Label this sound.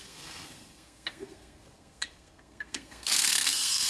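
power tool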